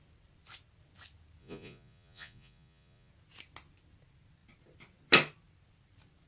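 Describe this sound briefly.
Slime-filled glitter stress ball being squeezed and handled: scattered soft squishy, sticky crackles.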